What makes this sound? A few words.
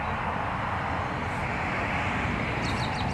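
ambient noise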